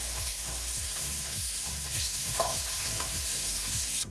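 Small seasoned shrimp searing in hot oil in a cast iron skillet: a steady, even sizzle that cuts off suddenly near the end.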